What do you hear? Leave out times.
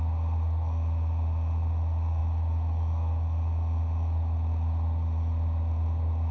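Cessna 172SP's four-cylinder Lycoming engine and propeller droning steadily in flight, heard from inside the cockpit.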